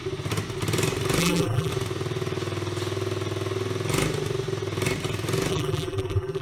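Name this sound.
motorcycle engine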